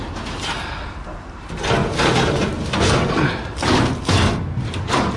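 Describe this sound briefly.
Scrap and hard rubbish being handled and dropped onto a load.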